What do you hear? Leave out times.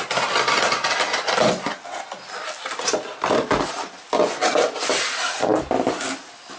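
Utility knife cutting through the packing tape on a cardboard box, with cardboard flaps scraping and rustling as they are opened; irregular scratchy strokes and small clicks, with short pauses.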